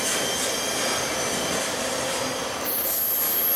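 Tail end of a BNSF stack freight train rolling past and away: steady rolling noise with a thin, high wheel squeal. About two and a half seconds in, a very high-pitched whine comes in.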